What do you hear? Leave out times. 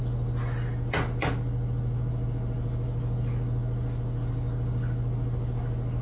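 Ceramic bowl set down on a countertop.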